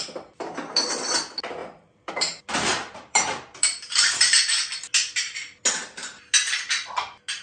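Dishes and glasses knocking and clinking as they are handled and lifted out of a dishwasher rack, in quick uneven knocks with a brief pause about one and a half seconds in.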